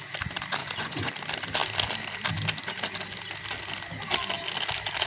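Plastic wafer wrapper crinkling as it is squeezed and shaken to empty crushed wafer crumbs onto a plate: a dense, irregular run of crackles that grows louder near the end.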